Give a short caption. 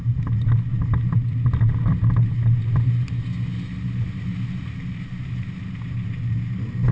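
Mazda Miata's stock 1.6-litre four-cylinder engine running hard as the car is drifted, its note swelling and falling with the throttle.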